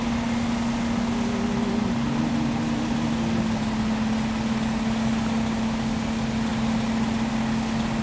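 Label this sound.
fire engine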